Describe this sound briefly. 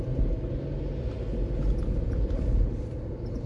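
Car driving in city traffic heard from inside the cabin: a steady low rumble of engine and tyre noise.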